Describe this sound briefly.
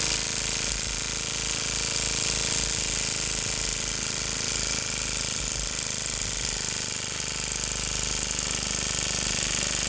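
Microcosm M88 miniature brass beam steam engine running at high speed.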